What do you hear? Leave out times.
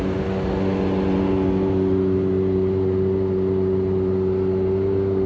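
Sea-Doo Shuttlecraft jet boat's two-stroke engine running steadily under way.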